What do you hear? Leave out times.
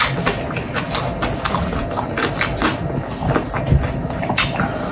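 Close-up chewing of a mouthful of steak and rice, faint wet mouth clicks and smacks scattered all through, a few of them louder.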